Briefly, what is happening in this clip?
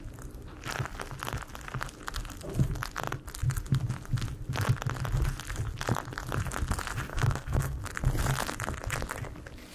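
Cloth pads rubbed, squeezed and scrunched against a condenser microphone's metal grille, making close, scratchy crinkling strokes.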